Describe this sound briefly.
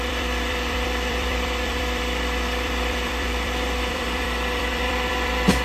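Nespresso capsule coffee machine brewing.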